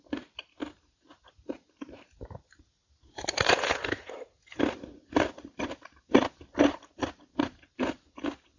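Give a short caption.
A person biting into crisp Korean melon (chamoe) and chewing it, crunchy and wet.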